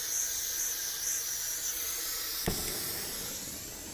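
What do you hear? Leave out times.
Propane grill-and-garden torch.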